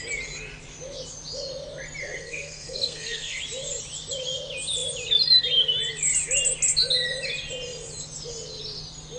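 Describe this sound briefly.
A chorus of small birds chirping and singing, dense and overlapping.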